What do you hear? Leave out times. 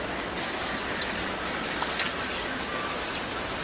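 Steady outdoor background hiss with faint, scattered short chirps and ticks.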